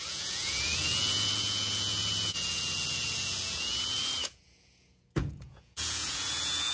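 Electric drill with an 11/64-inch bit drilling the speaker mounting holes in a truck door. The whine climbs in pitch as the motor spins up and runs for nearly five seconds, stops, and after a sharp knock runs again for about a second.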